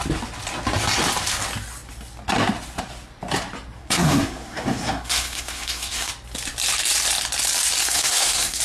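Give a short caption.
Foil wrappers of 2020 Bowman Draft baseball card packs being torn open and crinkled by hand, in irregular bursts of crackling.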